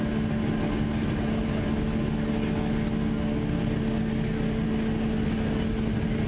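Boeing 757-200 jet engines running at low taxi power, heard from inside the passenger cabin: a steady hum with low droning tones that holds level throughout.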